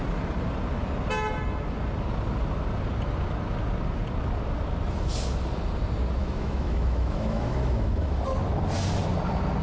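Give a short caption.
City street traffic: a steady rumble of passing cars, trucks and buses.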